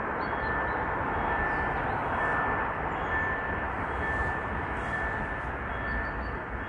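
Steady distant rumble and hiss of outdoor ambience, with a faint steady high tone that drops out now and then and a few faint high chirps.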